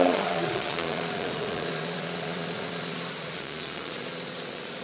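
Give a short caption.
Holden Colorado ute's turbo-diesel engine, running through a newly fitted 3-inch exhaust, drives past and pulls away up a dirt track.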